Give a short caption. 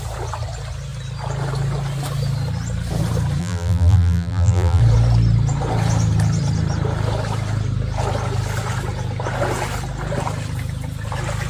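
Shallow stream running and trickling, with irregular splashes of a person wading through the water, over a steady low rumble.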